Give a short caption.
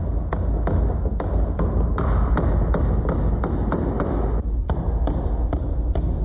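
Claw hammer driving a long finish nail through a wooden door's brick molding into the framing.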